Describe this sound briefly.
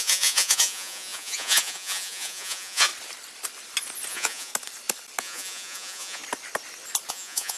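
Knife work on bamboo sticks: irregular runs of sharp clicks, taps and scrapes.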